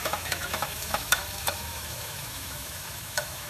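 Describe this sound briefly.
Mushrooms and herbs sizzling in a metal pot while a spoon stirs them.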